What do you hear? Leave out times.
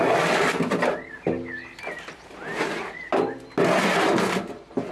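A shovel scooping and scraping leafy forest-floor compost in a wheelbarrow and tipping it into a plastic pot, in several rough scraping strokes. A blackbird sings in the background.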